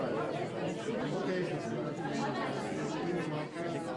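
Crowd chatter: several people talking at once in a room.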